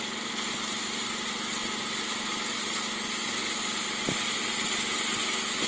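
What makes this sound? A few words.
tractor engine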